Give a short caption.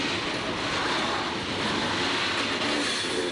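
CSX coal hopper cars rolling past close by: a steady rumble and clatter of steel wheels over the rail joints.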